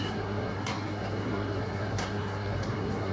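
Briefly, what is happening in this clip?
Hollow white metal tubes of a laundry organizer frame clinking and tapping against each other as they are handled and fitted together, in scattered sharp clicks, a few louder than the rest. A steady low hum runs underneath.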